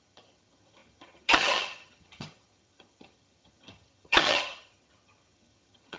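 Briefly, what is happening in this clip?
Nail gun firing nails into wood.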